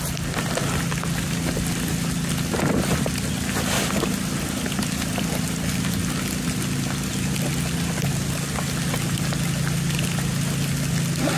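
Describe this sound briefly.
Steady outdoor hiss over a low hum, broken by a few sharp clicks and a brief rustle as a carving knife is drawn from its leather sheath and the sheath is set down.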